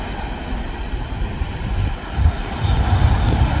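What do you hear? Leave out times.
Boeing 787 jet engines on a landing: a moderate rush on the approach grows into a loud, steady rush as the airliner touches down and rolls out along the runway.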